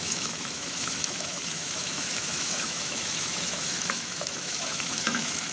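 Chopped onions and ginger-garlic paste frying in hot oil in a pot: a steady sizzle, with a wooden spoon stirring through it and now and then tapping the pot. The sound cuts out abruptly for a moment near the end.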